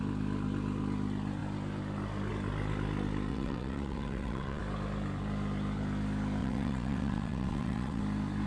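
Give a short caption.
Toyota Supra MKIV's single-turbo 2JZ-GTE inline-six, fitted with GSC S2 camshafts, idling steadily through its exhaust.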